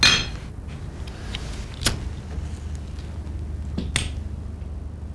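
A cigarette being lit: a sharp strike with a short hiss about a quarter second in, followed by two single sharp clicks about two seconds apart.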